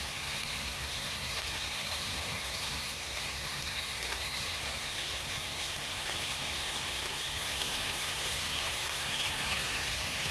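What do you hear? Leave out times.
Chicken pieces with onions and peppers sizzling as they fry in a pan on a gas-canister camping stove.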